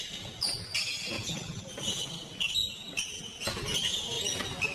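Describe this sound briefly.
Basketball play on a sports-hall court: the ball bouncing on the floor in irregular thuds and players' shoes squeaking, echoing in the large hall.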